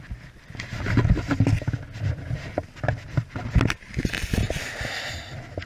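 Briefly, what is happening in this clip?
Rustling, scraping and irregular thumps of a person climbing up a grassy riverbank, brushing through plants and handling a rope, with knocks close to the camera.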